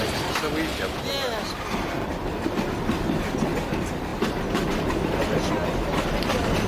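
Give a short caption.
Vintage wooden-bodied passenger train of the Sóller railway running along the track: steady rumble and clatter of wheels on rails, with thin high wheel squeals at times.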